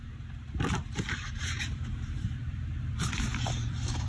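Rustling and scraping handling noise with one sharp knock about a second in and scattered small clicks later, over a low steady hum.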